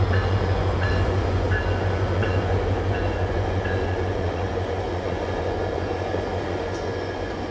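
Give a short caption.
Metrolink diesel-hauled commuter trains passing in three successive shots. A steady low locomotive engine drone runs under the rumble and clatter of wheels on rail, with brief high wheel squeal.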